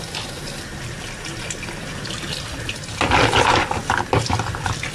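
Tap water running into a colander of mussels in a sink as they are scrubbed with a wooden brush. From about three seconds in, louder splashing with short clicks as mussels are handled under the stream.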